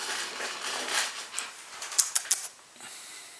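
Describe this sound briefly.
Rustling handling noise from clothing and a handheld camera being moved about.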